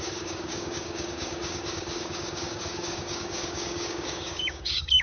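Wheat grain poured in a stream onto a heap, a steady hiss, while an electric pedestal fan hums beside it to blow off the chaff as the grain is winnowed. Both stop abruptly about four and a half seconds in, with a couple of clicks.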